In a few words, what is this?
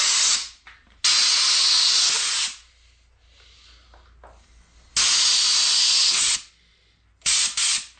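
air blow gun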